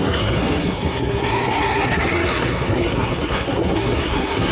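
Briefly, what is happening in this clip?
Steady road and traffic noise heard while riding along a city street.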